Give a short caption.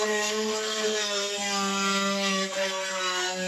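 Cordless oscillating multi-tool running steadily with a buzzing whine, its blade cutting into a plastic lithium battery case.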